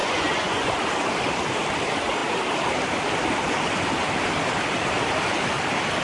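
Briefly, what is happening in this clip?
Steady rush of water falling from a tall alpine waterfall, an even roar with no breaks.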